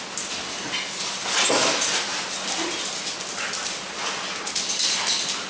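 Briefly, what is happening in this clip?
Siberian huskies whimpering and yipping excitedly while greeting a person.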